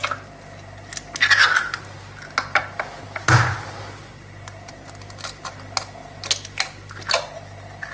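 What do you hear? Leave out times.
Sharp clicks and knocks against a plastic blender beaker as eggs go in and are stirred with a utensil.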